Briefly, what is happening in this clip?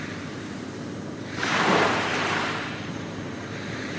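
Small waves breaking and washing up a sandy beach, each one a rush of surf that swells and falls away.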